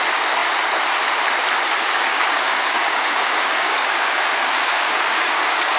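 A small creek running steadily over a rocky bed.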